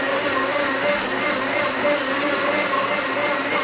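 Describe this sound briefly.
Blendtec Total Blender running its preset smoothie cycle on a jar of leafy greens, frozen banana and juice. The motor's pitch dips.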